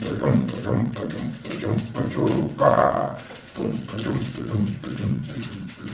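A man's voice making low, wordless vocal sounds throughout, with a louder call about two and a half seconds in.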